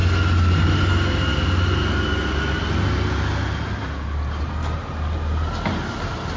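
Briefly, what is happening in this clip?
Garbage truck pulling away and accelerating.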